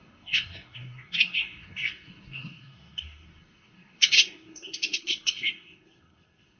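Small birds chirping: short, sharp high notes in scattered clusters, the loudest about four seconds in, then a quick run of chirps that stops about six seconds in.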